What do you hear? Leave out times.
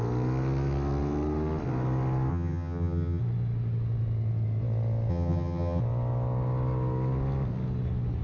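Onboard sound of a 140cc pit bike's single-cylinder engine at race pace. The revs climb again and again, each climb cut off by a gear change.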